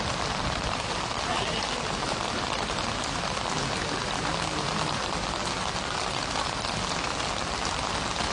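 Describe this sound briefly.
A steady crackling hiss with many fine ticks.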